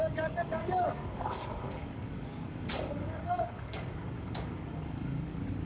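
Steady low rumble of road traffic, with short snatches of nearby talk and a few sharp clicks.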